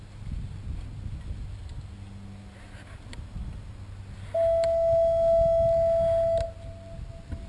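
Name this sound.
fishing reel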